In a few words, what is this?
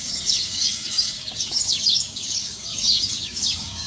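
sparrow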